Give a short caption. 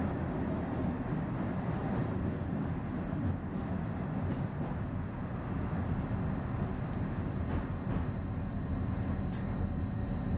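Underground cable-hauled funicular car running on its rails through a tunnel: a steady, loud rumble.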